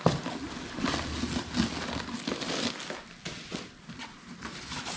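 Rustling and crinkling as a Michael Kors Jet Set drawstring bag is opened and its inside handled, with a sharp click about a quarter-second in and many small clicks and scrapes throughout.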